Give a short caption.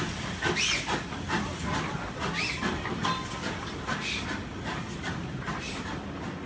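Saddle-tank steam locomotive starting away with its train. A steady hiss of steam.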